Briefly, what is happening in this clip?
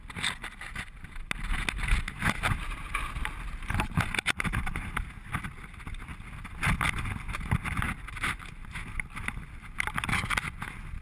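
Mountain bike rolling fast down a rough dirt and stone singletrack: tyres crunching over the ground, with frequent sharp knocks and rattles from the bike over bumps.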